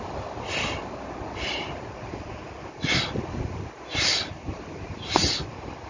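A man's sharp, hissing breaths in time with an exercise, six of them about a second apart, over a steady low rumble of wind and surf.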